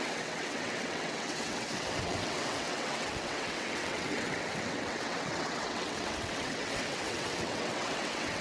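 Muddy stream water rushing steadily, an even unbroken sound of flowing water.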